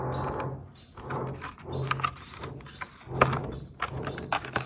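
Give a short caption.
Clear plastic blister packaging and a cardboard box being handled by hand: irregular crinkling and rustling with many sharp plastic clicks and taps.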